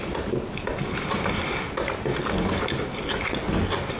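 A person chewing a mouthful of soft sugared pancake close to the microphone: irregular wet mouth clicks and smacks, several a second.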